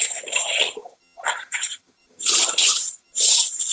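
Plastic wrap crinkling in four bursts as it is pulled open and peeled back from a wrapped loaf.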